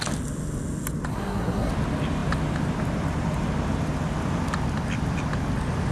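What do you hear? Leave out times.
A duck calling over a steady low hum, with many faint clicks.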